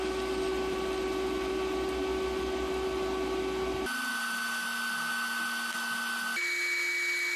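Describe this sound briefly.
TIG welding arc from an Everlast 160STH welder running beads on steel angle iron: a steady hiss with a constant humming tone.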